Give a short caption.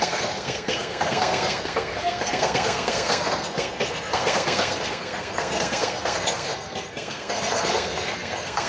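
Container freight train rolling past on flat wagons.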